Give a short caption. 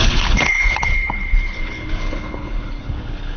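Motorcycle engine running at road speed with wind noise.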